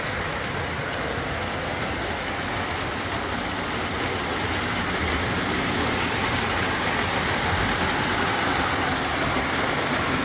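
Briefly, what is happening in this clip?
Lionel O-27 model train with Alco diesel locomotives running steadily on its track.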